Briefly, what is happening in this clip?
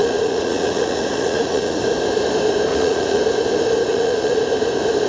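Steady rushing hiss of a heating tool running continuously as it heats an intumescent pad, with a faint steady high whine above the rush.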